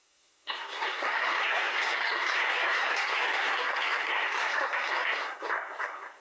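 Applause from a room of people, starting just under a second in, dense and even, then thinning out and dying away near the end.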